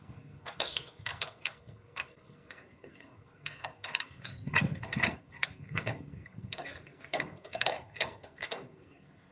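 Irregular sharp metal clicks and clinks from a spark plug socket on an extension being handled and fitted down into the spark plug well of a plastic valve cover.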